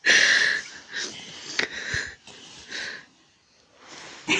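A person laughing in breathy, wheezing bursts, the loudest about half a second long just after the start, with smaller ones following at irregular intervals.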